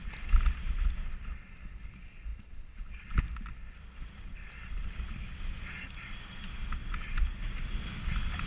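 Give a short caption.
Mountain bike descending a dirt and rock trail: wind buffeting the microphone with a heavy, fluctuating rumble, tyres rolling over dirt and stones, and the bike knocking and rattling over bumps throughout.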